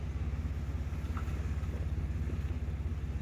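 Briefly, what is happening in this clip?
Off-road 4x4 engine running steadily at low revs, a low even drone.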